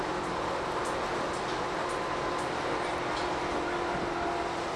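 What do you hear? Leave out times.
Running sound of a Tobu 10000 series electric train, heard inside the motor car: the traction motors and gears whine over a steady rumble of wheels on rail.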